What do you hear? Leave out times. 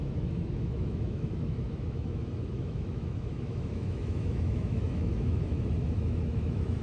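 Tunnel car wash dryer blowers running, a loud steady roar of rushing air heard from inside the car.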